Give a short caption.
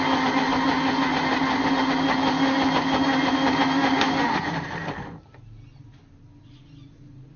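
Electric blender motor running steadily under load as it grinds garlic cloves and ginger into paste.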